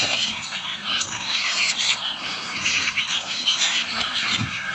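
Many wild birds calling together, a faint chorus of overlapping chirps, whistles and sweeping notes.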